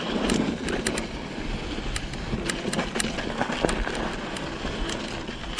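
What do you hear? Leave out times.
Mountain bike rolling over sandy, rocky singletrack: a steady crunch of tyres on dirt and stone.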